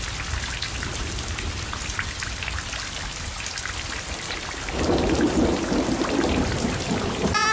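Steady rain falling, with a low rumble of thunder building from about midway. Near the end, a quick run of short squeaky chirps begins.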